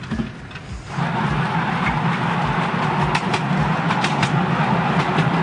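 Ride-on miniature train setting off about half a second in, then running steadily along its narrow-gauge track: a low steady hum under the noise of wheels on the rails, with scattered clicks.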